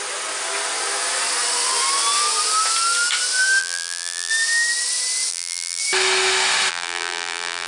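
CNC router spindle spinning up, its whine rising steadily in pitch over about five seconds under a steady rushing noise. About six seconds in, a louder steady rush with a low hum cuts in as the dust extraction is switched on.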